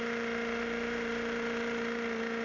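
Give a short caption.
HPI Baja 5B SS RC car's two-stroke gasoline engine running at a steady, high-revving cruise. Its pitch creeps up slightly.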